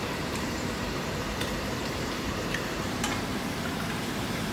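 Steady background noise hum and hiss, with a few faint light clicks.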